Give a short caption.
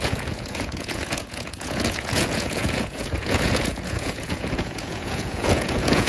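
Yellow plastic poly mailer bag crinkling and rustling continuously as hands open it and rummage inside.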